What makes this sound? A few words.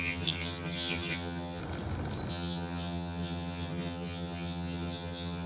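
songbird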